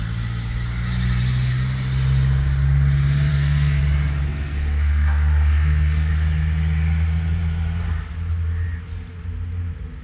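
A low, steady engine rumble, like a motor vehicle running nearby. It is strongest for the first eight seconds and then fades.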